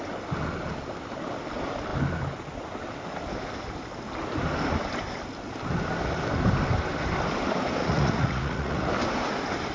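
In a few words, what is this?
wind and water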